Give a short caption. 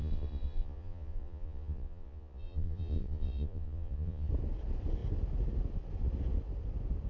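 Wind rushing over the microphone of a flying paraglider, with the beeping of a Syride variometer on the riser.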